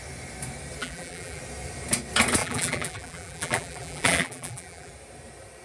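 Black plastic toilet seat being handled and lowered onto a stainless-steel toilet: a run of clacks and rattles from about two seconds in, the loudest just past four seconds. Under it runs the steady hiss and rumble of the railcar.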